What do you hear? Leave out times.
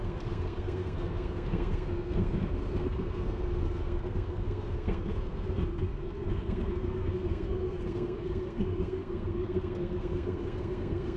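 Riding noise from a bicycle-mounted action camera: a steady rumble of wind and tyres on the road, with a constant hum and scattered light ticks.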